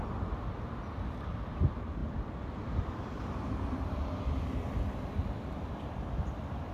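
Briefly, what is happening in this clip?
Street traffic.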